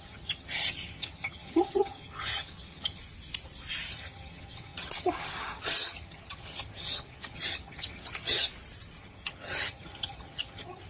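Dry leaf litter and bamboo debris rustling and crackling in short, separate bursts as hands and feet move through it. A couple of short, pitched calls come about one and a half seconds in, and one more near the middle.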